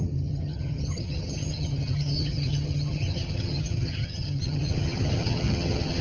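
Scattered bird chirps over outdoor background noise, with the low rumble of a car that grows louder about five seconds in.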